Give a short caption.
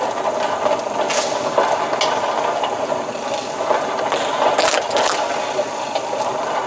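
Steady rattling, clicking clatter.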